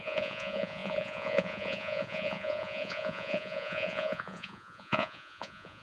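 Liquid sloshing and splashing as a plastic mug scoops in a bucket of strained, fermented organic fertilizer slurry. A steady hum underneath stops about four seconds in, and there is a single sharp knock about a second later.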